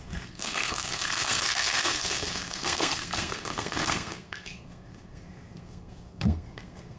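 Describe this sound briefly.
Baseball trading cards being handled and flipped through, with scattered sharp clicks of cards snapping against each other.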